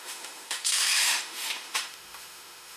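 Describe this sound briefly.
A small recurve crossbow being handled and loaded.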